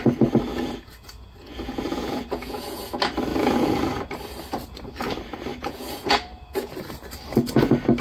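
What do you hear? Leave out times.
Steel transmission parts clinking and scraping in irregular bursts inside a 4L80E automatic transmission case as a part is worked back and forth by hand to line its splines up with the 2nd-gear clutch plates.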